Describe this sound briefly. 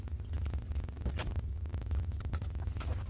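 Light clicks and taps of small parts being handled as a MacBook Pro logic board is seated in its aluminium case and its cables fitted, over a steady low hum.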